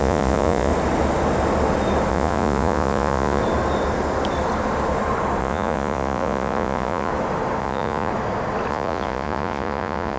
Gerald Ford Freeway, South Haven, Michigan, USA - Gerald Ford Freeway
Ambient recording from packraft while floating the Black River and passing under Gerald Ford Freeway.
Michigan, United States, 20 July 2021, ~12:00